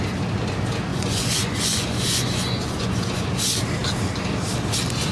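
Felt-tip marker drawing on paper: a series of short, faint strokes.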